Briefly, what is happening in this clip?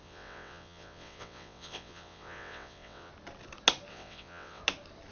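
Pruning shears snipping through thick ficus roots.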